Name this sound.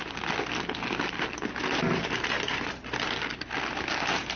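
plastic bag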